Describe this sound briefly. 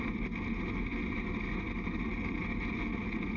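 Steady running rumble of a narrow-gauge train rolling along the track, unbroken and at an even level.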